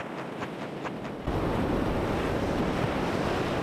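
Ocean surf washing up a sandy beach, with wind buffeting the microphone. For the first second and a half the sound is quieter and has a quick run of faint high ticks, then the surf and wind noise jumps louder.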